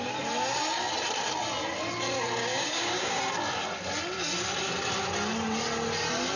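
Two drift cars running in tandem, their engines revving up and down as they slide, with tyres squealing.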